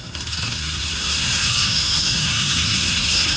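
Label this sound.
snowmobile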